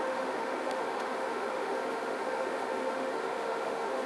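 Steady low hum with an even hiss, unchanging throughout.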